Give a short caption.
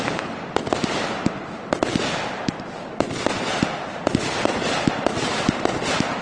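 Consumer aerial fireworks going off in rapid succession.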